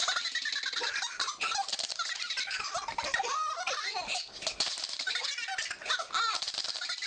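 Baby laughing hard in one long run of high-pitched, squealing laughs.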